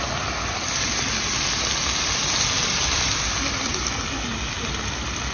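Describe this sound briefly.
Cauliflower, potatoes and tomatoes sizzling in a frying pan over an open fire, a steady hiss.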